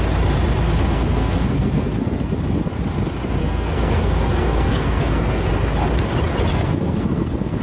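Safari jeep driving slowly along a dirt track: a steady low rumble of engine and tyres.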